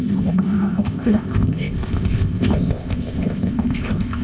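A boat's motor running at a steady, even hum that stops near the end, with a few light knocks around it.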